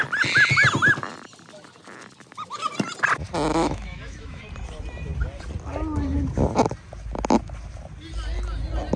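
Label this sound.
voice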